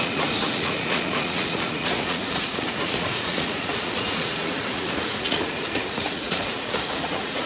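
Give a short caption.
Heritage railway passenger carriages rolling past at speed, their wheels clicking rhythmically over the rail joints.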